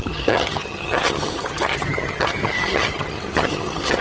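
Footsteps crunching on a gravel path, about five unhurried steps.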